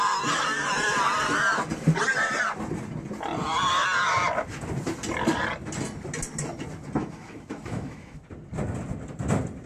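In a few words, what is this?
pig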